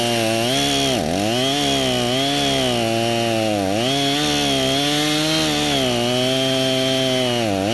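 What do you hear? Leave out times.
Stihl Farm Boss two-stroke chainsaw cutting through a dead, rotted apple tree trunk at high revs, its engine pitch repeatedly dipping and recovering as the chain bogs in the wood.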